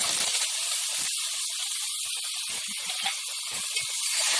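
Spiced water heating in a kadai over an open fire, hissing steadily as it nears the boil; the hiss swells and gets louder near the end.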